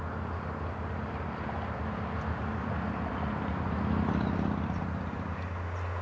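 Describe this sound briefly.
Distant road traffic on a bridge.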